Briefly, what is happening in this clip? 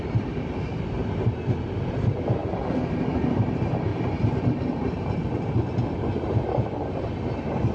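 Indian Railways LHB passenger coaches rolling past close by: a continuous rumble of steel wheels on the rails, broken by frequent sharp clacks.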